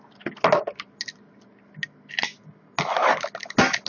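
Small sealed cardboard card boxes being handled and set down on a glass tabletop: scattered light taps and clicks, a brief rustle about three seconds in, and a sharper knock near the end.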